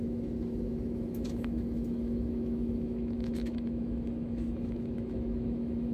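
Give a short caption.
Cabin noise of an Airbus A320-family jet airliner rolling out and taxiing after landing, heard by the window over the wing: a steady engine hum with two low tones.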